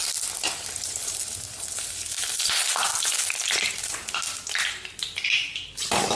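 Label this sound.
deep frying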